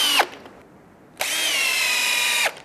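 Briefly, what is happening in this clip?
Power drill driving screws through steel hinge plates into a timber fence post.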